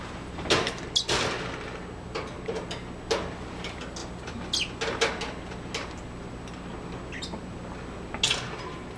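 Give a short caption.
Duct tape being peeled in strips off the wire of a bird cage: a scatter of short tearing and scraping sounds at irregular intervals, over a faint steady low hum.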